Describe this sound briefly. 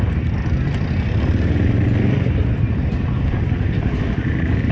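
ATV engine running, its revs rising and falling repeatedly as the machine is ridden along the trail.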